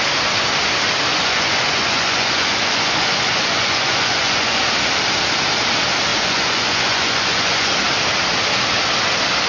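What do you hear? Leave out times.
Waterfall cascading down tiered rock ledges: a steady, unbroken rush of falling water.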